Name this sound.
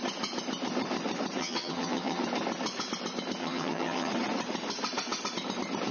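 stationary engine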